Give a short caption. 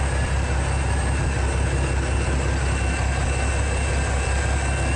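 Fishing boat's engine running steadily: a loud, constant low drone with a faint, steady whine above it.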